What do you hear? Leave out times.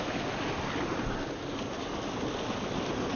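Mountain stream rushing over rocks, a steady dense wash of water.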